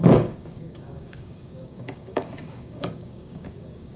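Needle-nose pliers pulling a fuel hose off a leaf blower carburetor's barbed fitting: one brief, louder handling scrape at the start, then a few faint, scattered light ticks of metal tool on plastic and metal parts.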